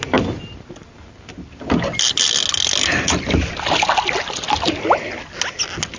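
Water splashing beside a boat hull as a hooked wels catfish turns at the surface, with scattered knocks and clicks; the loudest splash comes about two seconds in.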